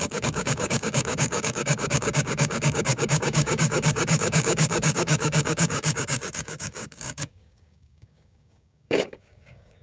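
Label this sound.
tire reamer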